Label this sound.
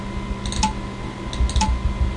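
computer mouse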